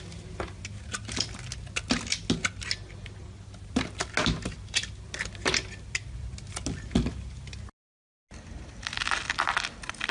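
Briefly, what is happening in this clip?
Utility knife blade cutting into bars of soap, with sharp cracks and crumbles as pieces snap off.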